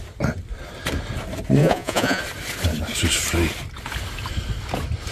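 Hand handling noise on a van's plastic coolant expansion tank and its hose clips: a few sharp plastic clicks and knocks over rustling as the clips and pipework are worked loose.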